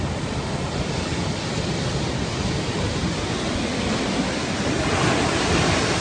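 Sea surf washing onto a rocky beach, swelling to a louder wash near the end, with wind rumbling on the microphone.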